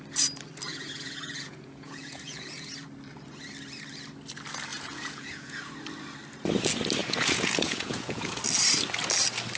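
Spinning reel being cranked to bring in a hooked crappie, its gears ticking, over a steady low hum. About two-thirds of the way in the cranking becomes much louder and busier.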